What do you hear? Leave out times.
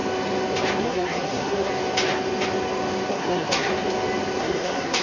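HP Designjet 5000ps large-format inkjet printer printing.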